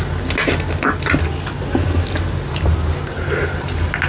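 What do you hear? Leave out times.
Close-up eating of keong macan sea snails by hand: many small sharp clicks of the shells being handled, with wet sucking and chewing at the mouth, over a steady low hum.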